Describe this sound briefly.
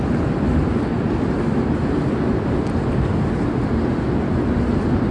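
A steady low rumble with a faint hum in it, unchanging throughout.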